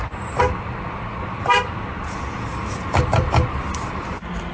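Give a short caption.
Car horns tapped in many short toots, one after another.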